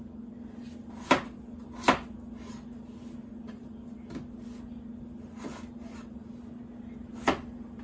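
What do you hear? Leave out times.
Kitchen knife chopping peeled potatoes into cubes on a cutting board: irregular knocks of the blade meeting the board, four of them much louder than the light cuts between.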